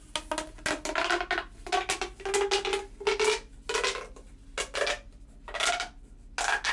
One of those bendy straw tube things
bendable, bendy, hollow, noise-maker, pop, popping, snaps, toy, tube